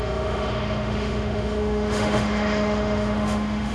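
Mosquito ultralight helicopter flying overhead, its engine and rotor running at a steady, unchanging pitch.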